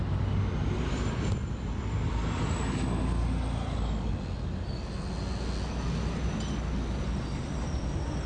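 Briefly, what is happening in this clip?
City street traffic: a bus, box trucks and cars running past, a steady low engine rumble under road noise.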